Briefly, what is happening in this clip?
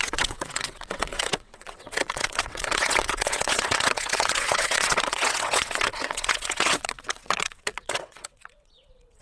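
Shredder crunching through plastic toys.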